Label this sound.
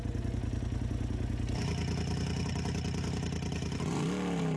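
UTV engine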